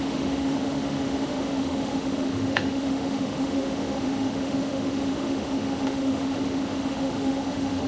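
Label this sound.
machine hum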